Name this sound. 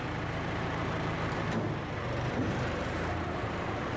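tractor engine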